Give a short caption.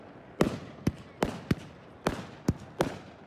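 Fireworks display.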